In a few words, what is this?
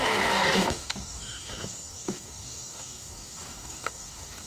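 cordless drill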